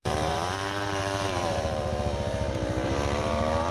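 Big-bore 700cc-class two-stroke dirt bike engine pulling hard under load up a sand dune. It cuts in suddenly, its pitch sags about two and a half seconds in, then climbs again as the revs build.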